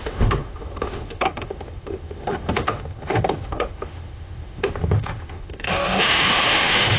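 Cordless drill-driver running for about a second and a half near the end, driving a mounting screw of a receptacle into a plastic electrical box. Before it, scattered clicks and knocks of the receptacle and box being handled.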